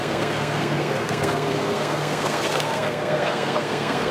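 A boat's motor hums steadily over rushing water and wind, with people's voices faintly mixed in.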